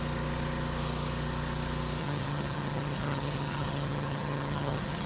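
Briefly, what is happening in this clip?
Gas-engine pressure washer running steadily, with the hiss of its water jet hitting wooden deck steps.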